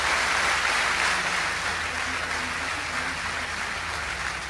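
Large audience applauding, a steady wash of clapping that eases off slightly near the end.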